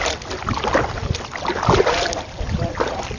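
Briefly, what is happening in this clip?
Paddling a homemade styrofoam kayak: irregular splashes of the paddle in the water and knocks against the hull. Two soft thumps come first.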